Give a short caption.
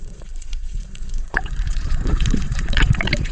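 Underwater sound picked up through a camera's waterproof housing: gurgling, bubbling water with many small clicks and a low rumble.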